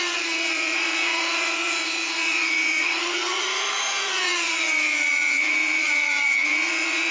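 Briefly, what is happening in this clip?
Handheld rotary tool spinning a felt polishing wheel loaded with compound, buffing the pivot points of a sewing machine. It gives a steady high whine whose pitch wavers up and down throughout.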